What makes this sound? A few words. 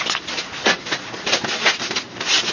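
paper towel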